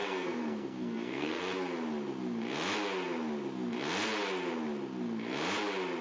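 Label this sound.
motorcycle engine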